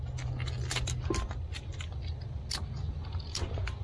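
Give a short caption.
Scattered light clicks and knocks of wiring and car-audio parts being handled, irregular and a dozen or so in all, over a low steady rumble.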